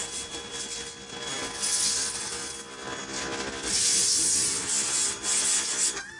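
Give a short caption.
Denzel 2200-watt electric pressure washer running and spraying its high-pressure water jet.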